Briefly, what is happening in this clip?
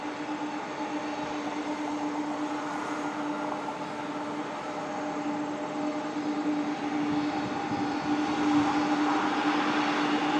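McDonnell Douglas MD-11F freighter's three Pratt & Whitney PW4000 turbofans whining at taxi power as it turns onto the runway. It is a steady whine of several tones that grows steadily louder as the jet swings to face.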